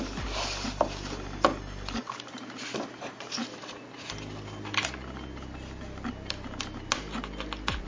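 Scattered light clicks and taps of fingers and pins handling a pinned longhorn beetle on a foam mounting block while its legs are set.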